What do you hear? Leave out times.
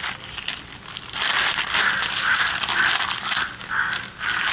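Plastic zip-lock bag stuffed with cotton crinkling and rustling irregularly as it is handled and pricked with a pin to poke holes in it.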